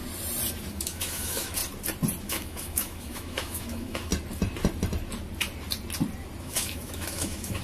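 Several people chewing and smacking their lips while eating pork curry and rice with their fingers: irregular small wet clicks and smacks. A low steady hum runs underneath.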